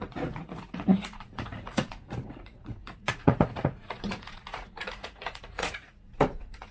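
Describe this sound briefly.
Plastic clicks, snaps and light knocks from the latches and housing of a Citroën C4 instrument cluster being unclipped and pried apart.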